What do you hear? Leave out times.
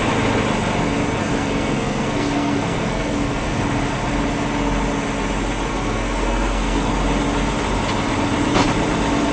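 Semi truck's diesel engine running steadily at low speed, heard from inside the cab as the truck pulls slowly away.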